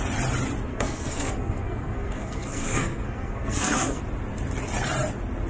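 A spoon stirring and scraping through thick bird's nest soup in a stainless-steel pot: a short swish about once a second, with a light click about half a second in.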